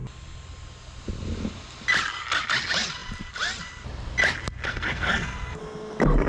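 Axial RYFT RC crawler on Pro-Line Black Mamba tyres driving on sand: its electric drive motor whines in repeated rising and falling bursts from about two seconds in, with gritty sand spray. About six seconds in a loud low rumble takes over as the wheels churn sand close by.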